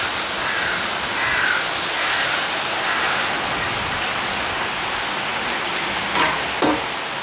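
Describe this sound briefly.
Steady heavy rain hissing.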